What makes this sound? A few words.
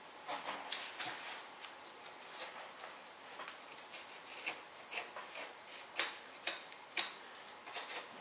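carving knife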